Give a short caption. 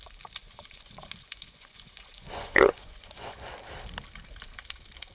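Underwater sound of scuba diving: a low steady underwater rumble broken by sporadic short gurgling bursts of exhaled regulator bubbles.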